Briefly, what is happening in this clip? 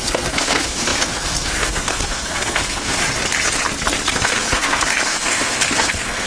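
Mountain bike descending a rough dirt trail at speed: wind rumble on the action camera's microphone, tyres rolling over dirt and stones, and frequent rattling and knocks from the chain and frame over bumps.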